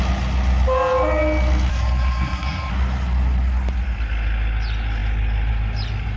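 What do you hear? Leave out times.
EMD GL18B diesel locomotive running with a steady low engine drone as it pulls its train away.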